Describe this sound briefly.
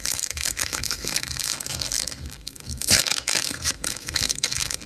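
Pokémon booster pack's foil wrapper being torn open and crinkled.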